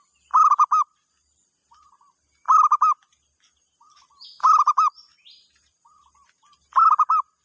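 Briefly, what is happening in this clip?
Zebra doves (perkutut) cooing.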